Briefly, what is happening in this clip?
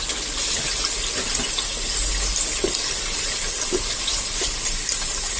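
Batter-coated Tootsie Rolls deep-frying in hot oil in an electric deep fat fryer: a quiet, steady sizzle with many small pops and crackles.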